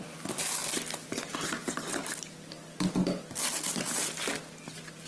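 Packaging crinkling and rustling as it is handled, in two spells of about two seconds each, the second starting about three seconds in.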